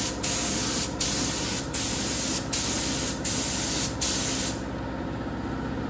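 Gravity-feed spray gun hissing as it sprays clear coat onto a small panel in short passes, with brief breaks about every three-quarters of a second where the trigger is let off at the end of each pass. The spraying stops a little before four and a half seconds in.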